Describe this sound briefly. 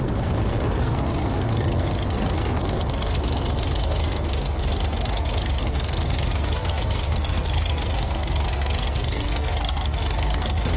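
Light single-engine propeller aircraft landing on a grass strip: a steady low engine hum under a rush of airflow that thins out as the aircraft slows on its roll-out, with small knocks in the later part as the wheels run over the grass.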